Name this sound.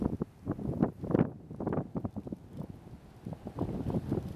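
wind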